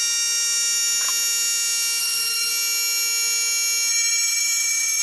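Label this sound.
buzz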